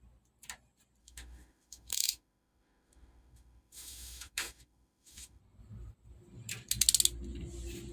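Double-sided adhesive tape being handled and pressed onto a TV's sheet-metal back frame: scattered small clicks and short scrapes. About seven seconds in comes a brief crackly run of rapid ticks, the loudest sound, as the tape is pulled and rubbed down.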